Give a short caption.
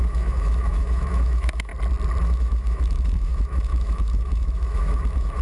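Wind rumble on a handlebar-mounted GoPro's microphone while cycling on a paved path, mixed with tyre-on-asphalt noise, with a steady whine underneath.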